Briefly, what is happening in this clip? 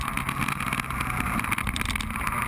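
Racing kart engine heard from a camera mounted on the kart, revving up on the straights and dropping off into the corners, its pitch rising and falling several times.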